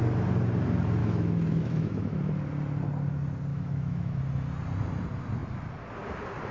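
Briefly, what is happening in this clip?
Passing road traffic.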